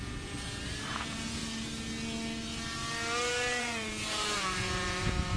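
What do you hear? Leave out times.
Powered paraglider trike's engine and propeller droning overhead.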